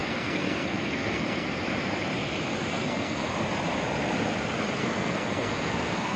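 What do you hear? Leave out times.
Mountain stream rushing and splashing over boulders in a steady, loud roar of white water.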